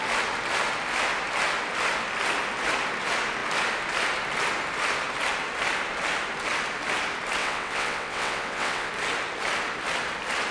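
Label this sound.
audience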